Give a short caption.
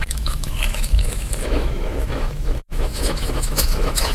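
Close-miked biting and chewing of egg tarts topped with blueberry jam, with dense crisp crackling from the flaky pastry crust.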